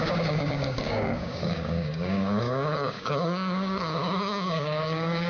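Citroën C3 Rally2 rally car's engine at high revs, passing close and driving away. The revs dip and pick up a few times in the first half as the car brakes and corners, then climb steadily in one long pull from about four and a half seconds in as it accelerates away.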